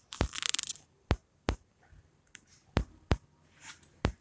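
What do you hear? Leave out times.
Handling and play noise from a hand and a cat on cloth bedding.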